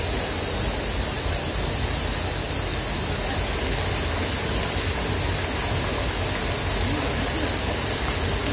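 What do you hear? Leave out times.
Summer cicadas droning: a steady, high-pitched hiss that never changes or breaks, over a faint low rumble.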